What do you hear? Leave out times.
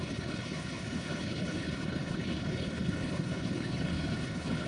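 Valtra tractor's diesel engine running steadily under load while it pulls and drives a Krone V 150 XC round baler that is picking up a windrow of grass. The sound grows gradually louder.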